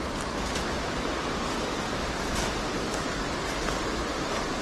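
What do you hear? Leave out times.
Waterfall rushing steadily, an even wash of water noise.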